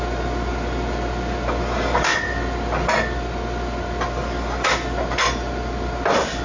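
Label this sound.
lumber boards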